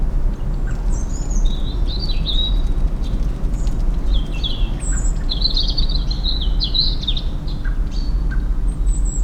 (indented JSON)
{
  "title": "Off Main Street, Helperthorpe, Malton, UK - churchyard soundscape ...",
  "date": "2019-12-29 07:50:00",
  "description": "church yard soundscape ... SASS ... bird calls from ... blackbird ... crow ... robin ... wren ... pheasant ... great tit ... tree sparrow ... long-tailed tit ... coal tit ... collared dove ... chaffinch ... wood pigeon ... treecreeper ... background noise ... dry leaves blown around ...",
  "latitude": "54.12",
  "longitude": "-0.54",
  "altitude": "84",
  "timezone": "Europe/London"
}